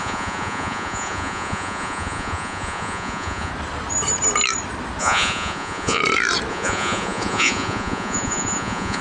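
A man's throaty vocal sounds, belch-like, in the second half: a few short ones, then a longer, louder one with a bending pitch a little past the middle, and a last short one after it.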